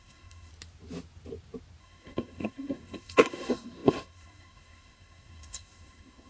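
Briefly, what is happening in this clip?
Clear plastic IKEA GODMORGON boxes being handled: scattered clicks, taps and light rustles as tape is picked off and the boxes are moved.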